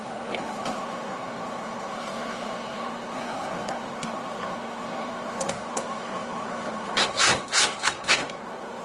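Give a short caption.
Power drill driving screws through a brass hinge leaf into the edge of a wooden door.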